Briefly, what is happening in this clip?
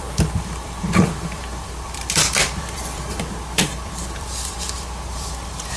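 Light clicks and taps of fingers working a smartphone battery loose from its adhesive and lifting it out of the phone's frame.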